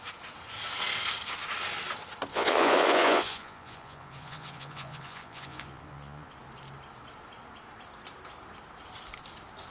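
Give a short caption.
A cloth shop towel rubbing and wiping over the rear differential cover of a Ford F-150, with scattered light clicks and knocks.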